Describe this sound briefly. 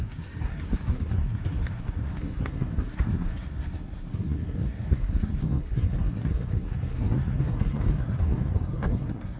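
Wind rumbling on an action camera's microphone while riding a mountain bike along a bumpy dirt trail, with scattered clicks and rattles from the bike.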